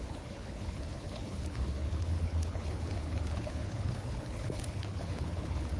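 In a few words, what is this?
rain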